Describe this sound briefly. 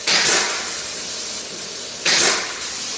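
Water hissing through a sink's shutoff valve and supply line as the valve is adjusted.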